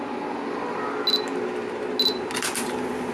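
Canon EOS M5 with an EF-M 22mm lens: two short, high focus-confirmation beeps about a second apart as autofocus locks, then the shutter fires with two quick sharp clicks, followed by lighter clicks near the end.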